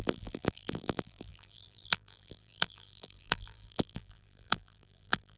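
A bamboo club knocking a rope-wrapped wooden stake into the ground: a quick run of blows in the first second and a half, then single blows about every two-thirds of a second.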